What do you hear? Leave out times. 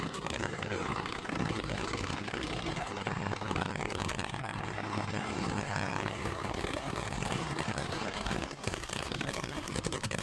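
Supercharged nitromethane-burning drag-racing V8 running loud and steadily.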